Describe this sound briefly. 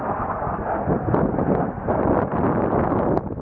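Jet noise from Blue Angels F/A-18 Hornets passing overhead in formation.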